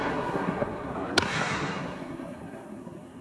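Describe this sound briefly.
Aerial fireworks bursting overhead.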